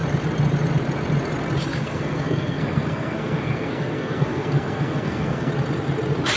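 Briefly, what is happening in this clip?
Diesel truck engine idling steadily with a low, even hum.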